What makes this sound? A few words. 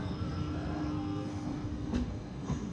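train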